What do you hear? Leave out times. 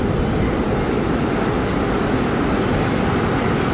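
Korail 311000-series electric multiple unit pulling into the station, a loud steady rumble of wheels on rail with a couple of sharp clicks along the way.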